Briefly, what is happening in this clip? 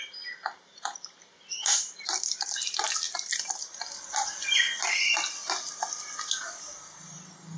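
Cashews frying in hot ghee in a pan.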